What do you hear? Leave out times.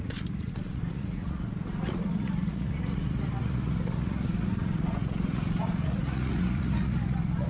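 Motorcycle tricycle engines running close by in the street, a steady low rumble with background voices.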